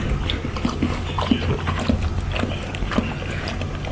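Dog lapping water from a plastic bowl: a steady run of wet laps, about three a second.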